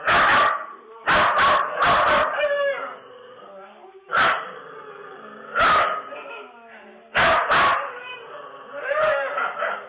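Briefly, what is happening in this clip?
Dogs barking sharply in irregular bursts: about a dozen loud barks, singly and in pairs, with quieter whining vocal sounds between them.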